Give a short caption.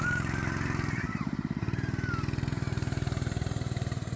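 Small single-cylinder engine of a fat-tyre mini bike running under way with riders aboard.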